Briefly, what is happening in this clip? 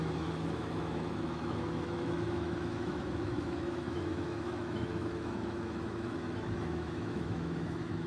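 Kubota M6040SU tractor's diesel engine running steadily under load as it tills a flooded, muddy paddy field.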